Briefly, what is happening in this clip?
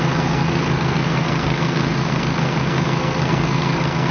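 Boat engine running steadily with an even low throb.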